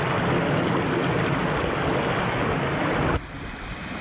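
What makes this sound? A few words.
river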